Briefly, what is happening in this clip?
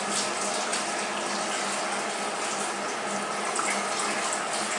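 Reef aquarium's circulating water running and splashing steadily, with a faint steady hum underneath.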